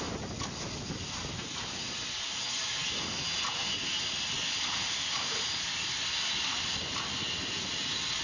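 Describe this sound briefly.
Steam locomotive No. 734 hissing steam steadily, with scattered light knocks.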